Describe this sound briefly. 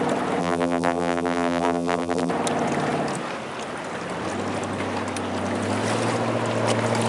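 Motorboat engine running at a steady note, with water splashing against the hull.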